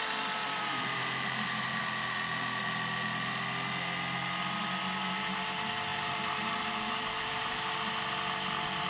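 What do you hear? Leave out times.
DeWalt DW333K 701 W jigsaw running at full speed with pendulum action off, its blade cutting a tight curve through a 45 mm construction timber beam, along and across the grain. Steady motor whine under load.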